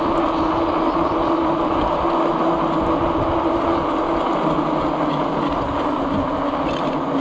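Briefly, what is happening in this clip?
Himiway Cruiser fat-tyre e-bike rolling along a wet road: a steady hum over rolling noise.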